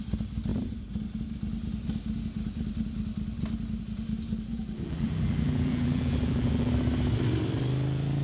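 Ducati Monster 696's air-cooled V-twin engine running at low revs with a rapid beat. From about halfway its pitch climbs steadily as the motorcycle accelerates away.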